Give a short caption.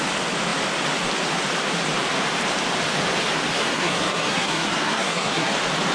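Water of Box Canyon Falls rushing behind and under its frozen ice curtain: a steady, even hiss.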